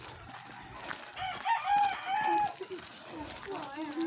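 A rooster crowing once, a drawn-out call in a few linked notes starting about one and a half seconds in; it is the loudest sound here.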